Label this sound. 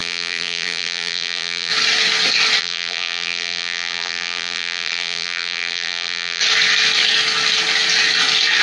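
hiss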